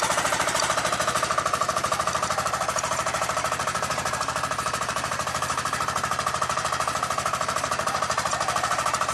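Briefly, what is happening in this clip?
Single-cylinder engine of a walk-behind power tiller running steadily under load with a rapid, even chugging while its rotary tines work the dirt.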